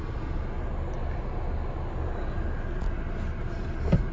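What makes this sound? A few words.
glove box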